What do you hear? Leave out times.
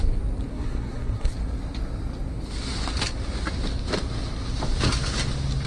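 Rummaging through trash bags and discarded goods in a dumpster: plastic rustling and crinkling with irregular knocks and clatter of items.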